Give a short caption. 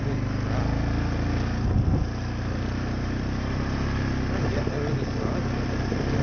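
Yamaha ATV engine running under way on a trail ride.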